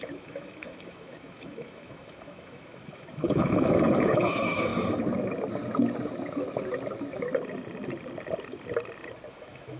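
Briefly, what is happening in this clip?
Scuba diver breathing through a regulator underwater.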